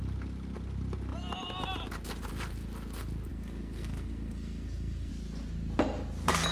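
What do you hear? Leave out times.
Trailer soundtrack with a steady low drone under scattered knocks and clicks.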